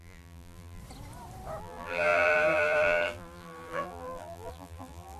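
A sheep bleating: one loud, long baa about one and a half seconds in, lasting about a second, among fainter, shorter calls.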